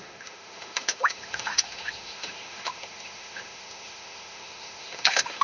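Water lapping and dripping beside a boat, with scattered small splashes and a cluster of sharper splashes about five seconds in.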